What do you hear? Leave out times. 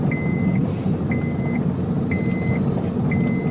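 Cabin noise of a 2006 Honda Civic driving slowly in stop-and-go traffic: a steady low rumble of engine and tyres.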